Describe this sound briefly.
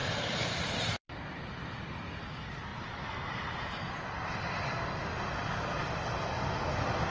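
Jet engines of a Lufthansa Airbus A340 airliner running loud on the runway.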